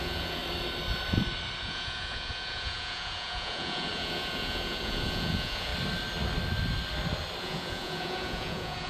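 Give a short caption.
Walkera V450D03 electric RC helicopter in flight: a steady whine from its motor and rotors. Irregular low rumbles of wind buffet the microphone.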